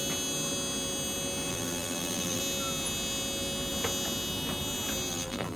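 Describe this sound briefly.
JCB 3DX backhoe loader's diesel engine running steadily under load while the backhoe digs and swings.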